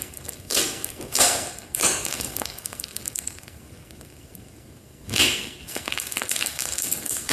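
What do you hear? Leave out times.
Hands squeezing, kneading and stretching thick slime studded with small beads, giving rapid sticky clicks and small pops as air pockets burst. The sound comes in four long runs separated by brief pauses.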